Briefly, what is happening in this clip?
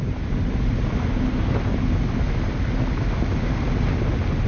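Steady wind rumble on the microphone of a camera moving along a wet street, with road noise from the ride underneath.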